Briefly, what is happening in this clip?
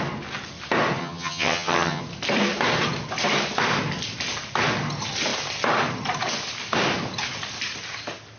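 Small sledgehammer pounding a hollow concrete block wall around a wooden window frame.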